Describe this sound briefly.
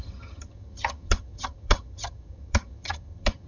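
Foam ink pouncer tapped repeatedly on an ink pad and a stencil over card.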